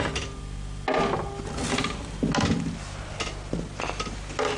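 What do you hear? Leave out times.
Objects being handled and moved about in a rummage.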